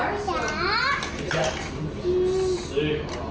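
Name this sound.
toy blocks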